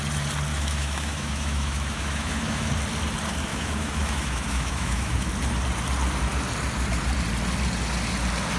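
Water from a tiered metal fountain pouring out of bowl spouts and splashing into a stone basin, a steady splashing with a low rumble underneath.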